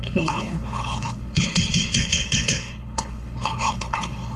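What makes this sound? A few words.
spoon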